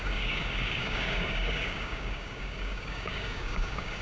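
Off-road motorcycle engine running steadily while riding a bumpy dirt trail, mixed with wind noise on the helmet-mounted microphone. Two sharp knocks come near the end, about half a second apart.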